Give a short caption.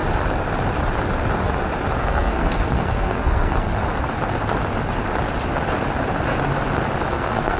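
Steady rain falling.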